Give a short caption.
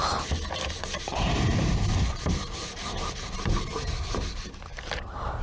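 A plastic squeegee rubbing and scraping in irregular strokes over transfer tape laid on vinyl lettering, pressing the letters down onto the trailer's painted body, with the paper-like crinkle of the transfer tape being peeled back.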